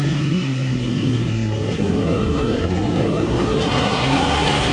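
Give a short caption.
First-generation Suzuki SV650's 645 cc V-twin engine heard onboard at racing speed, over wind noise.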